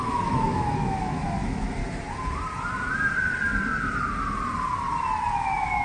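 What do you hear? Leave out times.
Emergency vehicle siren wailing over steady rain.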